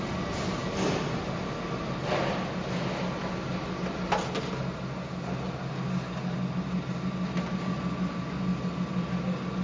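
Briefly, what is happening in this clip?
Factory machinery running with a steady low hum, with a few short clanks and hisses over it.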